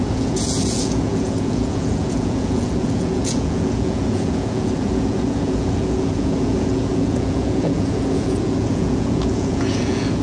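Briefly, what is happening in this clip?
Small classroom Tesla coil running with a toroid fitted, its arc to a hand-held light bulb giving short, irregular bursts of high hiss and crackle over a steady low hum.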